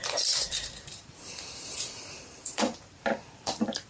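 Small retractable tape measure being handled and its tape pulled out of the round case: a short rasping pull about half a second in, then several sharp clicks in the last second and a half.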